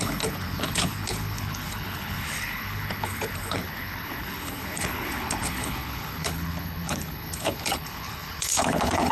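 Ratchet wrench with a 10 mm socket loosening a bolt: scattered ratchet clicks, then a fast, loud run of clicking near the end.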